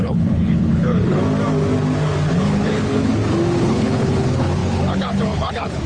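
Drag-racing car's engine running close by, loud and steady, its revs climbing slowly over a few seconds and then holding.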